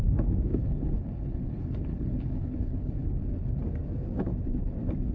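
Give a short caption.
A steady low rumble with occasional faint ticks scattered through it.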